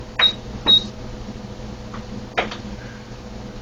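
Ultrasound scanner console keys clicking, faintly. The first two presses, about half a second apart, each give a short high beep; a plain click follows a little after two seconds and another at about two and a half seconds. The presses come as the measurement calipers are placed for the nuchal translucency reading.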